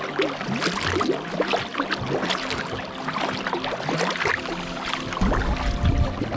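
Kayak paddling on calm water: the paddle blades dipping, splashing and dripping with each stroke, in an irregular patter of small splashes.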